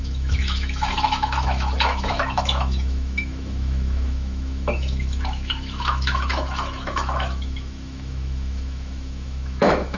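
Liquid poured into a glass in two pours of about two to three seconds each, followed near the end by one sharp knock, the loudest sound, like a glass or bottle set down on the counter. A steady low hum runs underneath.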